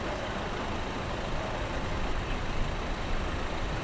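Boeing 747-8F's four GEnx-2B turbofan engines running at taxi idle: a steady rumble and hiss.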